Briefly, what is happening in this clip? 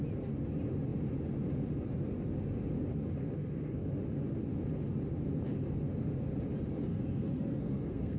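Steady low cabin noise of an Airbus A319 in flight just after takeoff.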